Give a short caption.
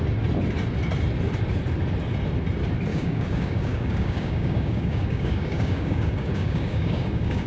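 Freight train cars (tank cars, covered hoppers and a boxcar) rolling steadily past: a continuous low rumble of steel wheels on the rails.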